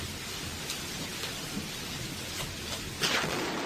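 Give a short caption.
Thunderstorm.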